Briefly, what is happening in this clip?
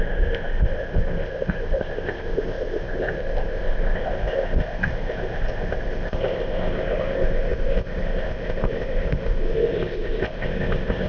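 Underwater sound picked up by a camera below the surface.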